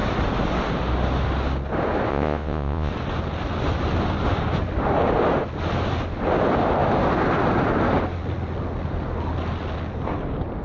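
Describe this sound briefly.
Strong wind buffeting the microphone in a loud, continuous rush.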